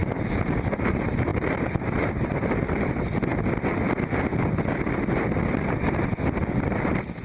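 Wind buffeting the microphone over the rush of water along the hull of an IMOCA 60 racing yacht under sail, a loud, steady noise that drops suddenly near the end.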